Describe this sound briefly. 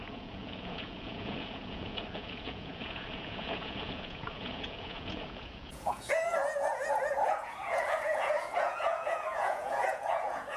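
A steady rushing noise.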